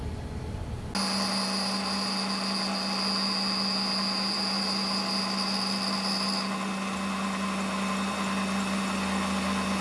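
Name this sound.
milling machine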